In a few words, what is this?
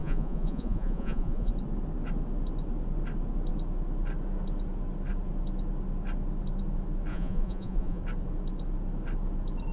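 warning chime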